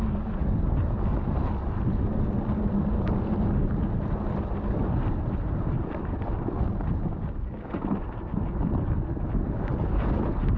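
Wind buffeting the microphone while riding a mountain bike, with scattered clicks and rattles from the bike; a low steady hum fades out about halfway through.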